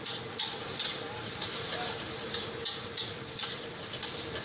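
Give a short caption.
A metal spatula scraping and clanking against a steel wok in quick irregular runs as fried rice is stir-fried, over a steady sizzling hiss.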